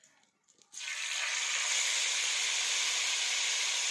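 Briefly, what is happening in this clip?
Large pieces of fish sizzling as they deep-fry in a wide pan of hot oil: a steady hiss.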